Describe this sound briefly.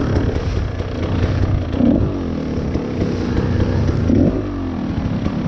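Dirt bike engine working slowly through rough woods, its revs rising and falling as the throttle is blipped, with several sharp rev rises along the way.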